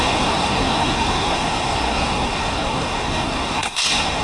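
A single shot from a Weihrauch HW100KT .22 PCP air rifle about four seconds in: a sharp crack, then a second crack a split second later as the pellet strikes the grey squirrel. A steady outdoor hiss lies under it.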